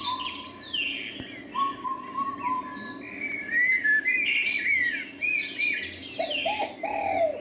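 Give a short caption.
A chorus of wild birds, many calling at once: quick high chirps and trills overlapping throughout.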